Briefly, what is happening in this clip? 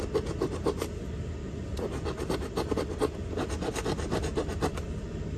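A coin scraping the latex coating off a scratch-off lottery ticket in quick, rapid strokes. The strokes come in several spells with short pauses between them. A steady low rumble runs underneath.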